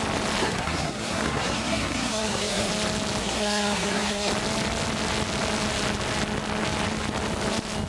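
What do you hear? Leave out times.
DJI Phantom 2 quadcopter's motors and propellers droning steadily, heard from the on-board GoPro, with the pitch wavering a little as the motors adjust. Wind buffets the microphone throughout.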